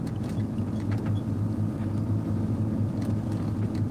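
Work van's engine and road noise heard from inside the cab while driving, a steady low drone.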